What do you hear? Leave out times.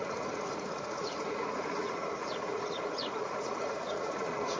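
Corn bunting singing: a few thin, high, falling notes.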